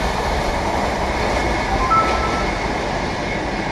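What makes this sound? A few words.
train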